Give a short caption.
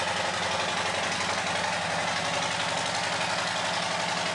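Harley-Davidson Street Bob's 114 cubic inch Milwaukee-Eight V-twin idling steadily through aftermarket exhaust pipes, just after a start.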